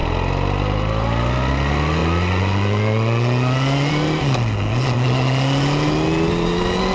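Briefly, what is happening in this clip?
2006 Yamaha FZ1N's 998 cc inline-four engine accelerating hard from a standstill.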